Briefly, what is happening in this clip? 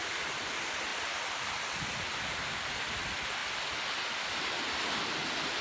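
Ocean surf: small waves breaking and washing up the sand close by, a steady rushing hiss with no pause.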